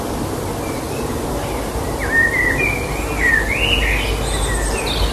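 Birds calling outdoors: a quick run of short whistled chirps that glide up and down, starting about two seconds in, over a steady low background rumble.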